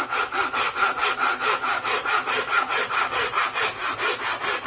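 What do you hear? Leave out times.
Handsaw cutting through MDF board: after a few lighter strokes to start the cut, it settles into fast, even back-and-forth strokes, each a rasping scrape.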